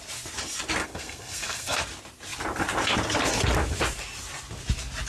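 A large folded paper poster being unfolded by hand: stiff paper rustling, crackling and flapping as the folds are opened, with a dull thump about three and a half seconds in.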